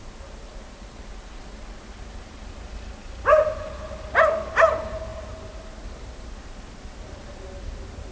Marrakech: Stray dog at night/ Streunender Hund in der Nacht
Marrakesh, Morocco